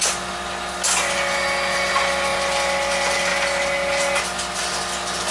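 A few faint clicks, then a small electric motor whining steadily for about three seconds before it stops suddenly.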